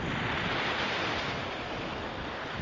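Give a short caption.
Small harbour waves lapping against the quay.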